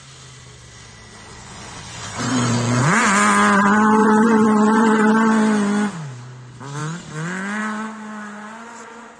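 Rally car engine approaching and passing at full throttle: the revs climb steeply as it comes close and hold high, dip briefly about five and a half seconds in, then climb again and fade as the car drives away.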